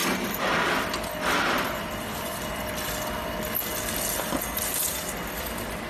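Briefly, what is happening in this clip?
Automatic button and eyelet attaching press stamping metal studs into denim.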